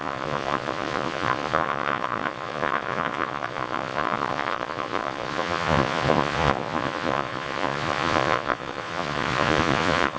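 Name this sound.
hydrofoil ferry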